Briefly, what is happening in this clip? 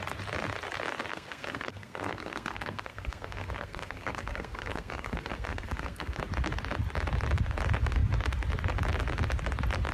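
Rain pattering close to the microphone: a dense, steady crackle of drops.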